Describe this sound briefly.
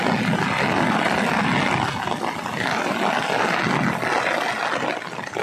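Heavy rain pouring down.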